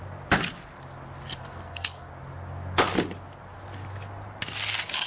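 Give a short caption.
Brittle plastic casing of a sealed lead-acid battery cracking and snapping as it is broken apart by hand, with crunching of loose debris.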